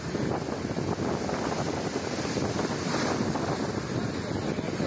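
Strong wind buffeting the microphone with a heavy, fluttering rumble, over sea waves washing and splashing against the concrete tetrapods of a breakwater; the hiss of surf swells about halfway through.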